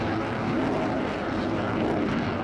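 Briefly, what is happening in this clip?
Loud, steady jet noise from a Eurofighter Typhoon's twin Eurojet EJ200 turbofan engines as the fighter climbs away overhead after a performance take-off.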